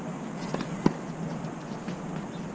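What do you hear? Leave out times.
Tennis balls bouncing on an outdoor hard court: a scattering of short, sharp knocks at irregular intervals.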